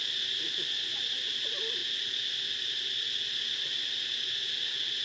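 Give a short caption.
Steady, unbroken high-pitched insect chorus.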